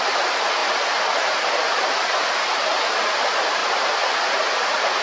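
Small mountain-stream waterfall pouring over rocks into a foaming pool, a steady rushing of water.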